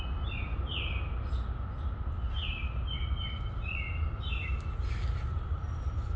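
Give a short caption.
Steady distant hum of a periodical cicada chorus, with a songbird singing two short runs of quick chirps over it, and a low wind rumble underneath.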